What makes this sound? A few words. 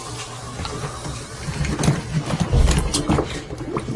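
running water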